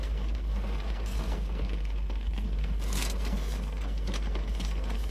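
Rain pattering steadily on the roof and windows of a parked car, heard from inside the cabin, over a steady low rumble. There are a couple of brief louder rustles partway through.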